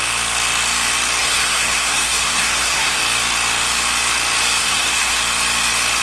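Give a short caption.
Hilti 12-volt quarter-inch hex impact driver hammering steadily without a break, driving a lag screw through an impact socket into solid end-grain wood with no pilot hole, so the tool impacts under heavy load for the whole run.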